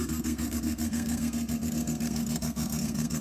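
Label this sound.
car engine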